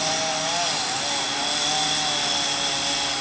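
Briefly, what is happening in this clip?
Chainsaw running at high speed, cutting through a tree branch, its pitch wavering and dipping under load.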